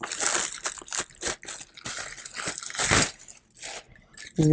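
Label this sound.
wrapping paper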